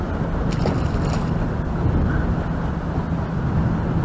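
A bass boat's motor humming steadily at slow speed, with water moving against the hull. A short click sounds about a second in.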